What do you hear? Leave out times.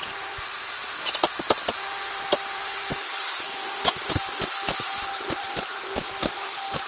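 An electric motor running steadily with a high whine, with many sharp knocks and clicks over it.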